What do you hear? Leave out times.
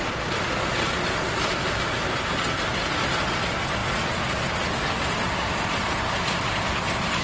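SM30 diesel shunting locomotive running steadily on the track, its engine a continuous low rumble.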